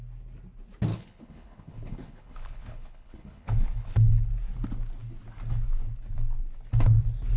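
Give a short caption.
Cardboard shipping case being slit open with a hobby knife and unpacked: tape and cardboard scraping and tearing, rustling, and sealed hobby boxes being handled and set down with several sharp thumps.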